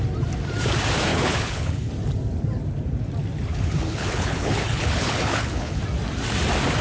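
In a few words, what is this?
water waves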